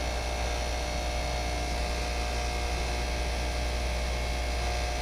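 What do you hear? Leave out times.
Bench grinder with a Cratex rubber-bonded diamond polishing wheel running with a steady electric motor hum that holds an even pitch throughout.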